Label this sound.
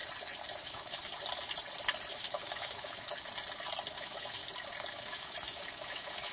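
pouring water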